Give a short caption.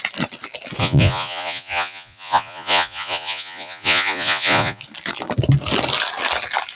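Foil trading-card pack wrappers, 2023 Topps Heritage High Number baseball packs, being torn open and crinkled by hand.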